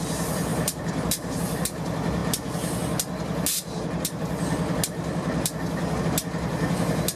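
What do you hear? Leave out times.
Intermodal freight train rolling past on the next track.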